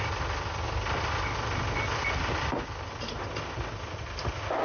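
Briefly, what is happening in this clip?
Steam locomotive venting steam as a steady hissing rush.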